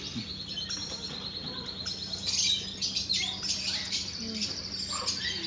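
Many caged birds chirping and trilling at once, with a fast high trill early on and short sharp calls after it, over a steady low hum.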